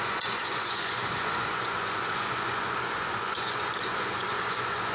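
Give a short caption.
Chicken curry cooking in a steel pan with a steady hiss of bubbling sauce.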